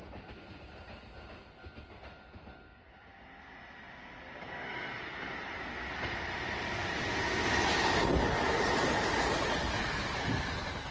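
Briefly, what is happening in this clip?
Electric trains of the Sanyo Electric Railway's S Limited Express passing at speed, one after another. The wheels click rhythmically over the rail joints.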